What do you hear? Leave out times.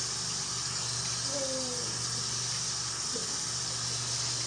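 Water running steadily from a tap into a bathroom sink.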